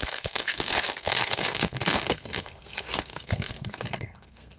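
Foil trading-card pack wrapper being torn open and crinkled by hand, a dense run of crackles that dies away about four seconds in.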